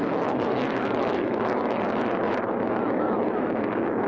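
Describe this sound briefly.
OTR-21 Tochka (SS-21 Scarab) solid-fuel tactical ballistic missile launching.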